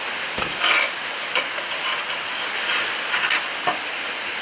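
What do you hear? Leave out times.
A shovel scraping and tipping fuel into the firebox of a wood-fired steam boiler, with scattered short scrapes and sharp clicks over the faint hiss and crackle of the fire.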